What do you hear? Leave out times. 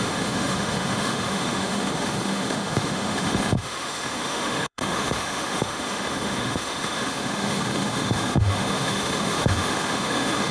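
Stick-welding arc of a cellulose pipeline rod (6010-family) at about 83 amps, running a downhill root pass on steel pipe: a steady crackling hiss, with a few sharp pops scattered through it.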